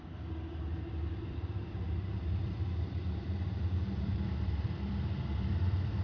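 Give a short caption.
Norfolk Southern diesel locomotive rumbling low and steady in the distance, growing gradually louder as it approaches, with a faint steady whine above the rumble.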